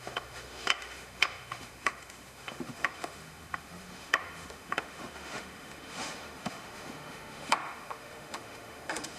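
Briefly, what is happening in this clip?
Irregular metallic clicks and clinks of pliers working a spring hose clamp as a transmission oil hose is worked off the external CVT oil filter, over a low steady hum.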